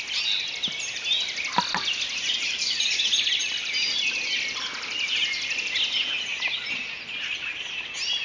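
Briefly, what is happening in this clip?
Wild turkey tom gobbling over a dense chorus of songbirds.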